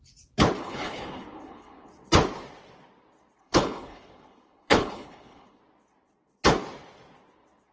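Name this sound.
pistol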